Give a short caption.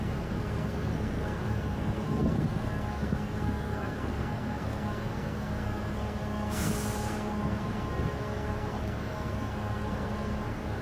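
The car ferry Okesa Maru's engines and machinery droning steadily with a constant low hum while it berths.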